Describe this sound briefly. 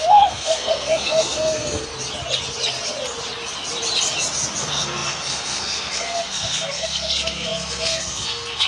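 Caged zebra dove (Java dove) cooing: repeated phrases of rapid staccato coos, some opening with a higher note, the voice of a contest bird praised for its full mid-pitched tone. Other small birds chirp busily at a higher pitch.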